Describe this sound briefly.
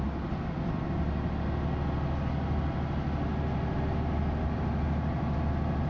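Diesel railcar's engine running under power, heard from inside the cabin as a steady low drone.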